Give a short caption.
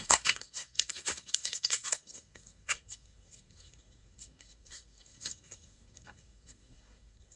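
Glossy slime being squished and stretched by hand, giving sticky crackling and clicking sounds in two bouts, the first longer and louder.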